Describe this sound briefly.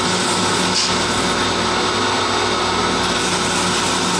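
Belt grinder running steadily with a constant motor hum while its abrasive belt sands an axe's leather stacked handle; the gritty hiss comes and goes as the work is pressed onto the belt and lifted off.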